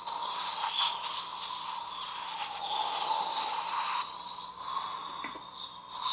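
Dental air-water syringe and suction tip rinsing and evacuating water from the mouth: a steady hiss with a steady whine underneath. The hiss dips briefly a couple of times in the second half.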